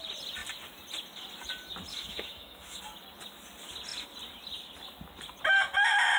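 A rooster crows loudly near the end, a long held call. Before it, only faint scattered chirps.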